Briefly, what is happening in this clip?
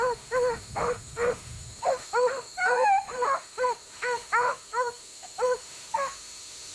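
Beagles baying while running a rabbit's scent.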